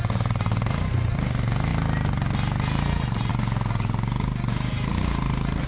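Motorcycle engine running loud at low revs with a rapid pulsing beat. Its pitch rises and dips a few times as the throttle changes.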